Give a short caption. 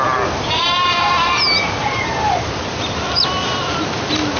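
An animal bleating.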